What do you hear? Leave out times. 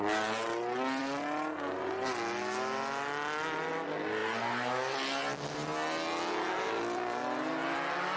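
A race car engine accelerating hard through the gears.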